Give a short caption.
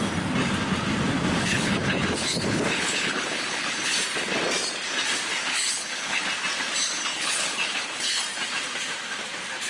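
Loaded freight hopper and gondola cars rolling past on steel wheels: a steady rumble with clickety-clack over the rail joints and sharp clanks and squeaks.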